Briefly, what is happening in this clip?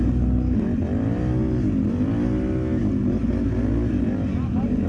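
Can-Am Renegade XMR 1000R ATV's V-twin engine revving up and down over and over as it works through brush.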